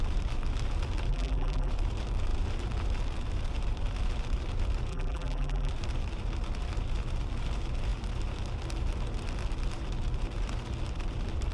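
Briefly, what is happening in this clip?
Heavy rain pattering on the windshield and roof of a 2010 Toyota Camry at highway speed, heard from inside the cabin over a steady low rumble of tyres on wet road.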